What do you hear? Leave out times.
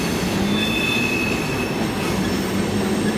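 Freight cars rolling past on the rails with a steady rumble.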